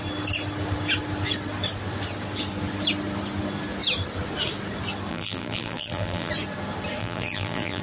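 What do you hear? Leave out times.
Rock pigeon pecking at scattered grain on a concrete floor.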